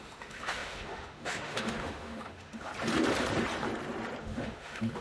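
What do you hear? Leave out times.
Pool water sloshing and splashing around a kayak as the paddler leans out until it capsizes.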